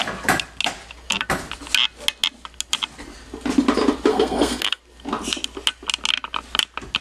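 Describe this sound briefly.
Scattered knocks and clicks of a plastic cup and small hands on a laminate kitchen countertop, ending with a microwave door being pulled open.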